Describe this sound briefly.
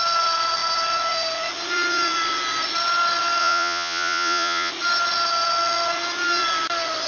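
Electric power tool running continuously on wood, its motor whine wavering slightly in pitch as the load changes.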